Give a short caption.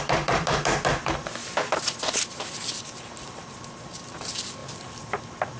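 Cuisinart Smart Stick immersion blender mixing lye water into oils for cold-process soap.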